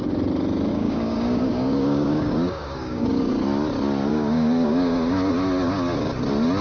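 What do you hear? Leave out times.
Dirt bike engine revving hard and unevenly, its pitch swinging up and down again and again with the throttle.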